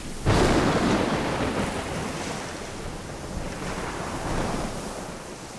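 Thunder in a film soundtrack: a sudden loud clap about half a second in that rolls on as a low rumble and slowly fades. A second, weaker swell of rumble comes near the end.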